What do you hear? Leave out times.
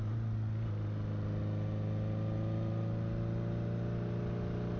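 Kawasaki GT 550 café racer's inline-four engine running under way at steady revs.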